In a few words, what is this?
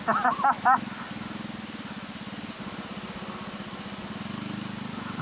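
scooter engine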